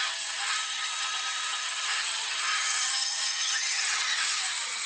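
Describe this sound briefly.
Electric servo and winch motors of a radio-controlled toy cable backhoe whining and grinding in short runs as its cables raise and swing the bucket, the pitch rising and falling with each move.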